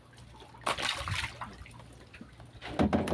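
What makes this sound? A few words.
water splash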